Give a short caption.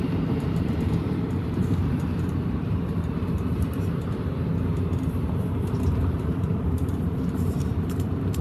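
Steady low rumble of a car driving at speed, heard from inside the cabin: engine, tyre and road noise.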